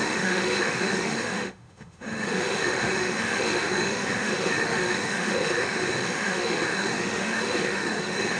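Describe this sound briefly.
Hand-turned stone quern (chakki) grinding grain, its upper stone spun fast on the lower one by a wooden handle: a steady stone-on-stone grinding noise.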